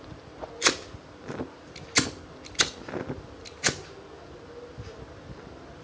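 Hand-held cigarette lighter struck four times in quick succession, each strike a sharp click, before the flame catches to light a cigarette.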